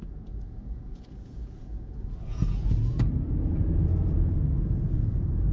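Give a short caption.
A 2022 Toyota Prius AWD-e driving on the road: a steady low rumble of tyre and road noise.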